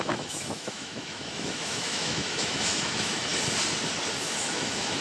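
Millat Express passenger train running along the track, heard from an open coach doorway: a few knocks in the first second, then a steady rushing noise of the wheels on the rails.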